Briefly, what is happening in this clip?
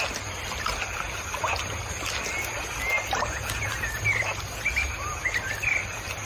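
Forest ambience of birds chirping and calling.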